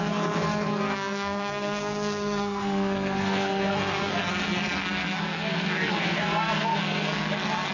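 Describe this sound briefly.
Four-cylinder stock cars running laps around a short oval track. Their engine notes rise and fall in pitch and loudness as the pack comes past and moves away, over a steady continuous drone.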